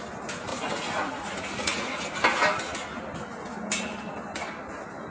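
A few faint, sharp clicks and knocks spaced a second or so apart, over a quiet background.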